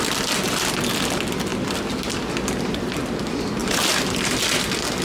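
Plastic Ziploc bag crinkling and rustling as it is handled, with a louder rustle about four seconds in.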